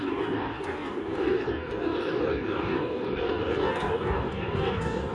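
Twin-engine jet airliner flying overhead: steady, loud jet engine noise.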